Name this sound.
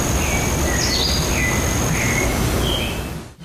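birds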